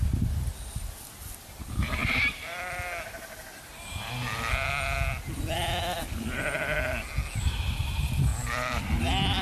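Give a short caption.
Sheep and lambs bleating over and over, many separate calls, some overlapping, several with a wavering quaver.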